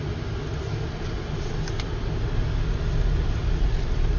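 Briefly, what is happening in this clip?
Low rumble from inside the cabin of a 2007 Lincoln Navigator pulling away in drive and moving across a dirt lot.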